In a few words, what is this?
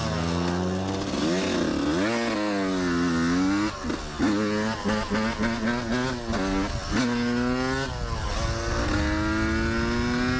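dirt bike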